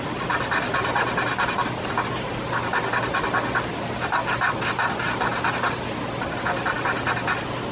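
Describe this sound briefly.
Paper blending stump rubbing graphite shading into a paper tile.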